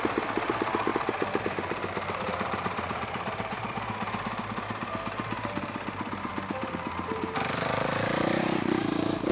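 Single-cylinder four-stroke engine of a Honda CRF supermoto running at low revs with a fast, even pulsing beat, then revving higher with a steadier note about seven seconds in as the bike pulls away.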